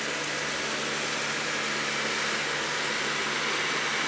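Diesel engines of rail maintenance-of-way track machines running in a steady hum as the machines travel along the track.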